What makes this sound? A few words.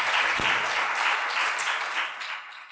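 applause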